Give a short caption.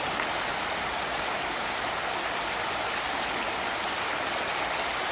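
Steady rushing of a stream flowing over stones.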